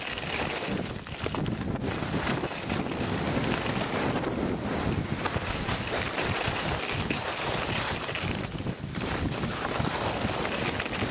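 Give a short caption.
Wind rushing and buffeting over a helmet-mounted camera's microphone during a downhill ski run, loud and steady with brief dips.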